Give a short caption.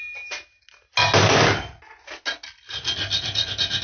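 Hand sawing and filing of a small metal piece clamped in a bench vise.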